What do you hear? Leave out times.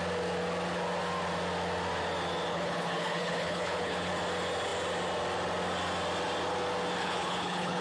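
Two diesel tractor engines, a Preet and a Hindustan, running hard under load while straining against each other in a back-to-back tractor tug-of-war. The drone is loud and steady, with no big rise or fall in pitch.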